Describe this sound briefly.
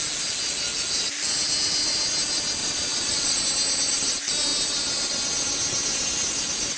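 DeWalt angle grinder with a fresh 3M Silver grinding wheel grinding thick, hard mill scale off a steel slab.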